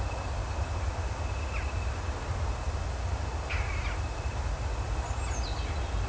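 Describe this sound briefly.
Open countryside ambience: scattered short bird calls over a steady low rumble, with a thin high steady whine.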